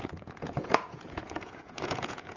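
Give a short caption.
Thin clear plastic bag crinkling in irregular bursts as it is handled and pressed around a toy figure.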